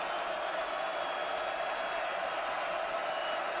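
Football stadium crowd, a steady wash of many voices with no single sound standing out.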